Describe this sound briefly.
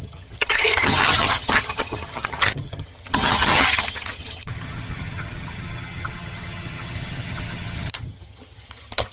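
A car tyre rolling slowly over small objects on pavement and crushing them: a low rumble of the tyre alternates with loud crunching and crackling bursts as the objects break. The sound changes abruptly several times, ending with a quieter stretch of scattered clicks.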